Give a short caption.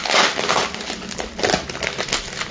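Bubble wrap and a thin plastic bag crinkling and rustling as they are pulled apart and peeled off a phone by hand, in irregular bursts of varying loudness.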